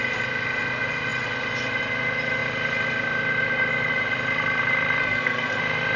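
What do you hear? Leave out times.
Diesel engines and hydraulics of Cat excavators working, with a steady whine over the engine sound.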